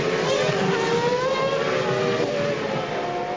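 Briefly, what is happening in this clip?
Several 2001 Formula One cars' V10 engines going by in a line at reduced speed behind the safety car, their pitches sliding up and down as each car passes.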